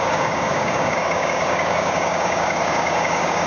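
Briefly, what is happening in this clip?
DB class 225 diesel-hydraulic locomotive's diesel engine idling steadily, heard up close beside its engine-room grilles.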